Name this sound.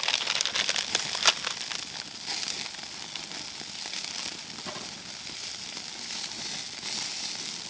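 campfire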